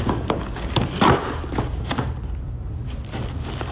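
A cardboard package being handled and opened by gloved hands: scattered light taps and knocks, with one louder, longer scrape about a second in, then quieter.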